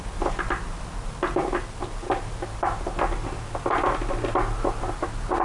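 Small plastic action figures and accessories being picked up and set down on a hard stone countertop: an irregular scatter of light taps and clacks, about a dozen, the loudest near the end.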